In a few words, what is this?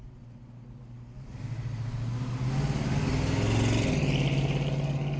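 pickup truck engine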